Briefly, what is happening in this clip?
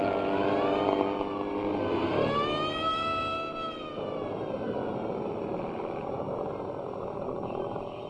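Motorcycle engines running together.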